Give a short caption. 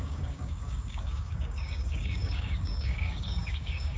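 Insects trilling steadily at a high pitch.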